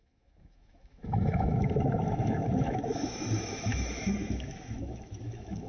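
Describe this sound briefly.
Scuba diver's exhaled breath bubbling out of the regulator, heard underwater.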